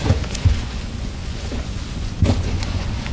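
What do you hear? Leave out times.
A gloved hand digging and pushing damp vermicompost around in a plastic bin, soft rustling with a few light knocks against the tub.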